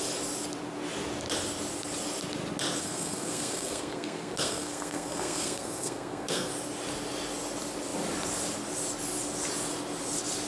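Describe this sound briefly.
Writing on an interactive whiteboard screen: soft rubbing strokes with scattered sharp taps.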